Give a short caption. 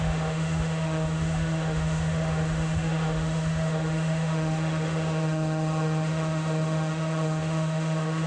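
Craftsman 20V cordless random-orbit palm sander running continuously with its sanding pad against a wooden cutting board: a loud, steady motor hum of unchanging pitch.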